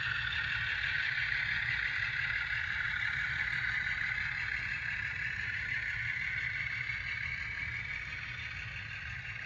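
HO scale model freight train of gondola cars rolling past on the track, with the steady running noise of wheels on rails. It eases off a little over the second half.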